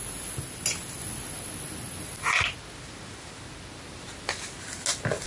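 Plastic handling clicks as a phone charger and its USB cable are plugged in: one loud click about two and a half seconds in, then a cluster of clicks and knocks near the end. A faint high steady tone stops at the loud click.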